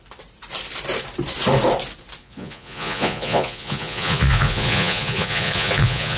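Clear plastic packaging rustling and crinkling as craft supplies are handled, sparse at first and denser from about halfway, with a few dull knocks.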